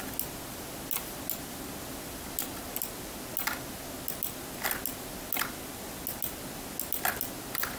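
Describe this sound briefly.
Scattered sharp clicks of a computer mouse and keyboard, often in quick pairs or small clusters, over a faint steady low hum.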